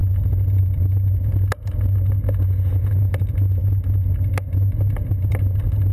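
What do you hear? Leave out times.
Bicycle rolling over a wooden boardwalk, heard through a seat-post-mounted camera as a loud, steady low rumble, with a few sharp knocks and rattles from the bike and camera mount over the planks.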